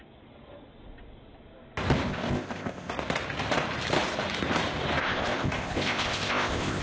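A faint hum for about two seconds, then suddenly a dense, irregular run of loud bangs and crackling pops: fireworks going off in a burning truck.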